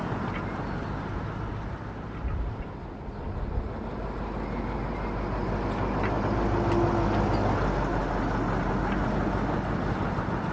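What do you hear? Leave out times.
OO gauge model Class 08 diesel shunter running slowly on the track.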